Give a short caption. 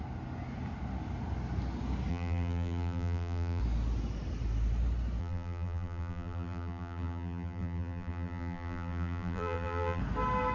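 Road traffic outside the cemetery walls: vehicle engines passing steadily.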